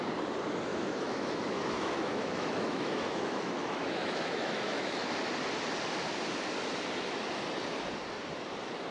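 Ocean surf breaking and washing up the beach in a steady rush, with wind rumbling on the microphone.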